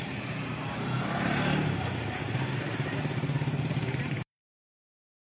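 Street traffic with a motor vehicle engine running close by, a low steady hum that grows louder about a second in. The sound cuts off abruptly near the end.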